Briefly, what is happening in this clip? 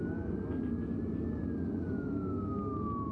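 Police escort siren wailing.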